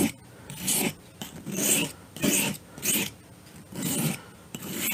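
Small pocket-knife blade swiped across a coarse 240-grit sharpening stone, seven short scraping strokes at roughly one a second, as the edge is honed.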